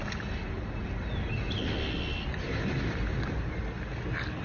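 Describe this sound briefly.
Shallow, rocky river rippling and rushing steadily, with a low rumble of wind on the microphone.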